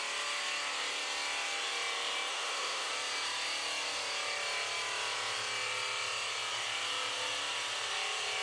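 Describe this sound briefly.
Graco Ultra cordless handheld airless paint sprayer running steadily while spraying.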